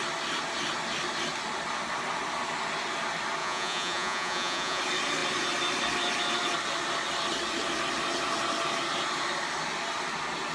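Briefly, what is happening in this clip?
Handheld hair dryer running steadily, a continuous rush of blown air with a faint whine over it; a low rumble comes and goes as it is moved around the head.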